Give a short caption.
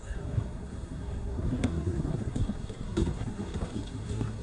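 Wind buffeting the microphone in a steady low rumble.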